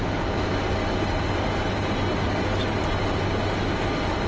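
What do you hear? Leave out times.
Steady cockpit noise of a Boeing 747-400F rolling out and taxiing after landing: engine and airflow rumble with a low hum and a few faint clicks.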